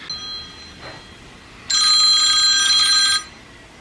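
Mobile phone ringtone signalling an incoming call: a faint chime just after the start, then a louder ring of about a second and a half near the middle.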